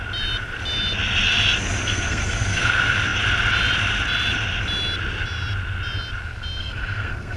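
Paragliding variometer beeping in short high beeps, a little under two a second and shifting in pitch, the tone that signals the glider is climbing. Behind it, steady rushing wind on the microphone.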